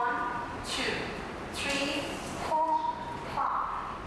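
A woman's voice counting out the dance beats aloud, one short word roughly every second.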